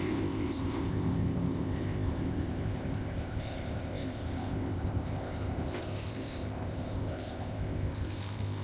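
NASCAR Cup Series stock cars' V8 engines running together as a line of cars passes at a steady, low pace, a loud continuous drone with no revving.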